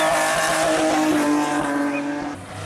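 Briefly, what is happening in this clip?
BMW 3 Series rally and drift cars sliding sideways through corners. Their engines rev hard, the pitch repeatedly climbing and dropping, as the tyres squeal and scrub on the tarmac.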